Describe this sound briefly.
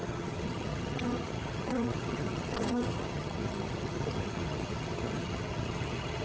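Honeybees buzzing steadily around an open hive as frames are lifted out. A few sharp knocks cut through the buzz.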